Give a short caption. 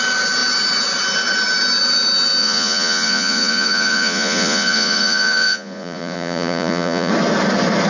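Bandsaw running and cutting a thin wooden sheet: a steady high whine over the running noise.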